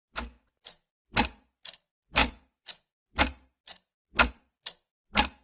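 Clock ticking: an even tick-tock, one loud tick each second with a fainter tock halfway between.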